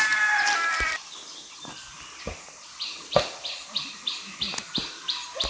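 A rooster's crow ends in the first second. Then a small bird repeats a short, high call about three times a second, some nine notes in all.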